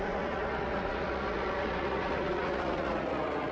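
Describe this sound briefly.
Roar of a formation of Blue Angels F/A-18 jets passing overhead, a continuous rushing jet noise with a slowly shifting pitch.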